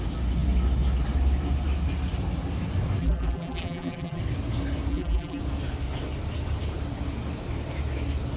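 Aquarium aeration bubbling and water splashing at the surface, a steady watery noise with small scattered pops, over a low rumble.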